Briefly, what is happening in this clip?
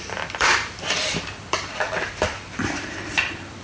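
Koho goalie mask's back plate and its straps being handled and fastened: irregular clicks, taps and rustling.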